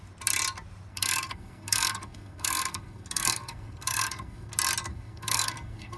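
3/4-inch ratcheting box wrench clicking in short bursts, about eleven strokes at an even pace, as it cranks up the screw of a tire leveler under a camper's wheel to raise the low side.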